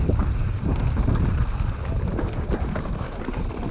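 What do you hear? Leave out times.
Wind buffeting the microphone of a riding mountain biker's camera, over the crunch of tyres on loose rock and gravel and the rattle of a Cotic mountain bike, with many small knocks and clicks as it rolls over stones.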